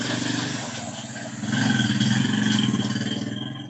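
Motor engine noise coming through a video-call microphone: a rumble that swells again about halfway through and dies away near the end.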